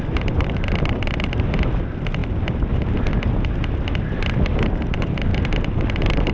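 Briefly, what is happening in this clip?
Wind buffeting the microphone of a camera mounted on a cyclocross bike as it rides over bumpy grass, with a constant clatter and rattle of the bike jolting over the rough ground.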